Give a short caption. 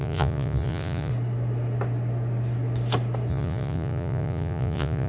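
Tarot cards being handled and dealt onto a table.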